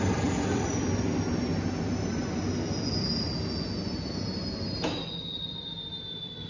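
QS 8 kW electric hub motor in a motorcycle's rear wheel spinning off the ground and slowing down, its high whine falling steadily in pitch over a fading rumble. A single sharp click about four and a half seconds in.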